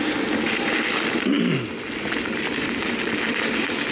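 Mountain bike tyres rolling over a dirt and gravel singletrack, a steady crackling rattle of the bike on the trail. About one and a half seconds in comes a short sound falling in pitch, the loudest moment.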